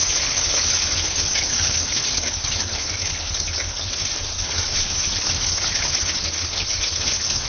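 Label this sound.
frying oil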